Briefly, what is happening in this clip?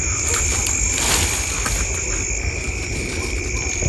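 Crickets chirping continuously at night.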